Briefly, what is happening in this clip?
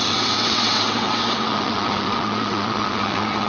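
Diesel engine of a 09-32 CSM track tamping machine running steadily as it works along the track.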